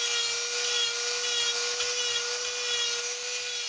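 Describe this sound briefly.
Handheld Dremel-type rotary tool running at high speed, its bit grinding into the wood of a carving with a steady whine.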